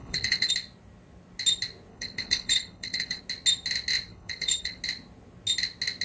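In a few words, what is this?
radiation meter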